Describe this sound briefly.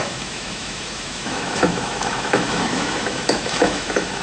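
Miniature wire skimmer clinking against a small ceramic pan while scooping chicken feet from broth.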